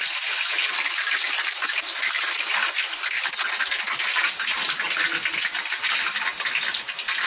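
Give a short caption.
Banana slices deep-frying in hot oil in a wok for banana chips: a steady, dense sizzle and crackle.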